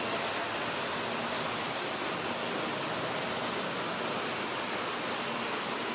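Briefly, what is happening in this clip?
Boeing 787-9's GEnx-1B turbofan engines at takeoff thrust, a loud, steady rushing noise through the takeoff roll and climb-out, mixed with tyre spray on a wet runway.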